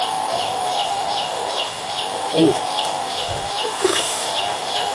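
Forest ambience: a bird repeats a short falling note about three times a second over a steady wavering drone. There is a brief low falling sound about two and a half seconds in.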